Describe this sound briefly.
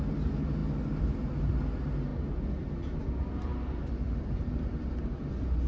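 Cabin sound of a 2008 MAN 16.240 Designline bus under way: a steady low diesel engine rumble with road noise.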